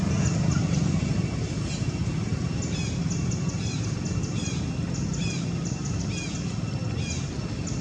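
Outdoor ambience: a steady low rumble of distant traffic under small birds chirping, short high notes repeating a few times a second.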